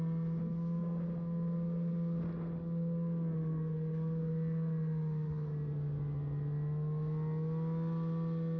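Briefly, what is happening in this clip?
Snowmobile engine running under steady throttle, its pitch easing slightly up and down as it rides.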